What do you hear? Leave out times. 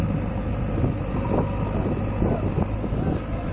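Diesel engines running steadily with a low hum: an old HMT tractor idling close by, and a JCB backhoe loader working behind it.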